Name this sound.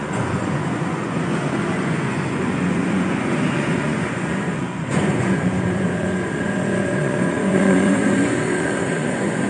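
motorcycle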